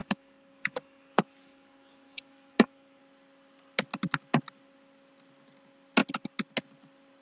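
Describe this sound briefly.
Typing on a computer keyboard: irregular runs of keystroke clicks with short pauses between, over a faint steady electrical hum.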